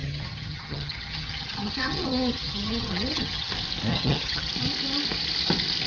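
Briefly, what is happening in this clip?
Food sizzling as it fries in hot oil in a pan.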